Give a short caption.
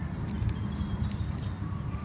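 Outdoor ambience: birds chirping in runs of short repeated high notes over a steady low rumble.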